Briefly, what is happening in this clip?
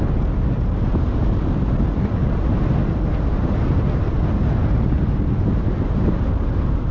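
Steady low rumble and rushing noise of a moving vehicle, even throughout.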